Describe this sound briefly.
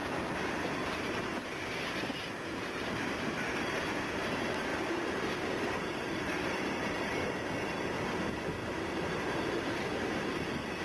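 Freight train of tank cars rolling past close by: a steady rumble of steel wheels on the rails, with clacks as the trucks cross the rail joints.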